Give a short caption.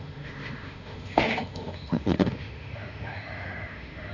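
Chickens clucking faintly.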